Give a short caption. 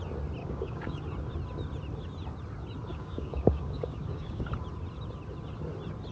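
A large flock of white chickens clucking, many short high calls overlapping continuously, a few of them louder, over a steady low hum.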